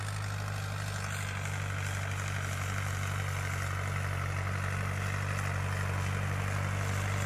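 Tractor diesel engine running at a steady speed while pulling a suhaga (plank leveller) across a field, a constant low drone that grows slightly louder.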